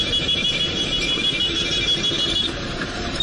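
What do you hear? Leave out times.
Road and wind noise of a motorbike riding along a highway.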